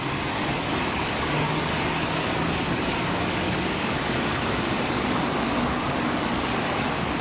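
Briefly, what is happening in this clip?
Steady roar of city street noise, a rushing traffic-like noise with a faint low engine hum underneath.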